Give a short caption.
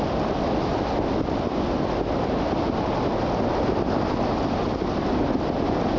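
Steady road noise of a car driving along: tyres on pavement and wind rushing past, an even noise with no changes in level.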